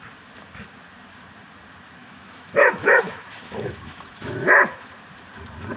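Dogs play-fighting, one barking: two quick barks about two and a half seconds in and another about four and a half seconds in.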